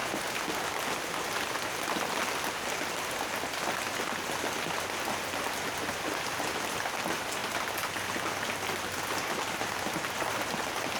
Telaya, Veracruz, Mexico - Light Rain
Light rain in a field of bananas trees
AB setup by 2 B&k 4006
Veracruz de Ignacio de la Llave, México, 4 February 2020, 10:00